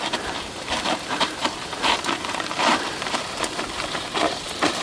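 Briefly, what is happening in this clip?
Mountain bike rolling down a dry, crusted clay track, its tyres crackling and crunching over the grit in an irregular patter of clicks that grows louder as the bike comes closer.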